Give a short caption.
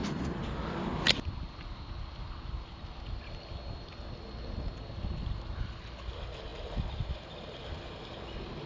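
Wind buffeting the microphone as a low rumble.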